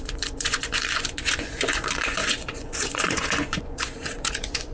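Foil wrapper of a hockey card pack being torn open and crinkled in the hands, a dense run of crackling crinkles, as the cards are pulled out. The crinkling stops just before the end.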